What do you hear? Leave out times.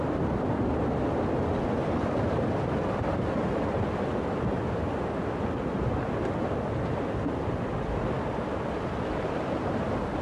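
Flash-flood surge of muddy water laden with sticks and debris rushing down a river channel.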